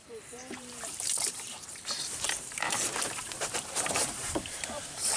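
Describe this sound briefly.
Water splashing and sloshing against a small wooden outrigger canoe as it moves across a pond, with scattered short knocks and splashes throughout.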